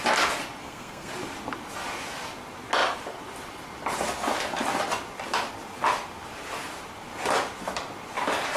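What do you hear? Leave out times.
A paper flour bag rustling as flour is tipped out and spread by hand over a wooden pastry board: irregular soft swishes and rustles.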